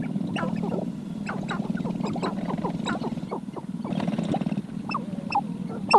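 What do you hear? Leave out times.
Sharp-tailed grouse displaying on a lek.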